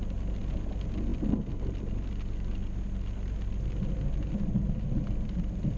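Thunderstorm heard from inside a car: rain on the glass and a steady deep rumble, with no sharp thunderclap.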